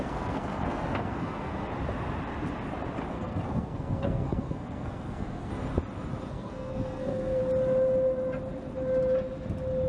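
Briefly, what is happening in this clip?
Tatra T3 trams running on street track: first the broad running noise of a tram moving off.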